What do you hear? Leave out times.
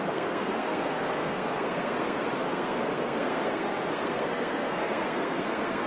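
VHF FM amateur radio receiver on 145.800 MHz putting out steady open-squelch static hiss, with no SSTV tones coming through: no usable signal from the ISS is being received as it sinks toward the horizon.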